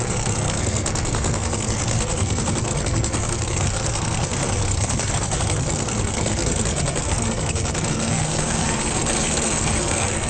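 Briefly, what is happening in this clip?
Top Fuel dragster's supercharged nitromethane V8 running loud and rough at idle.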